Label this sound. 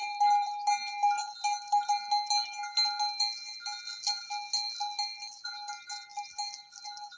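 goat bells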